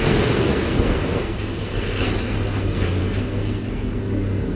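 A brick wall section collapsing as a tracked excavator pulls it down: a rumble of falling masonry and debris, heaviest in the first second, over the steady running of the excavator's diesel engine, with scattered knocks of debris afterwards.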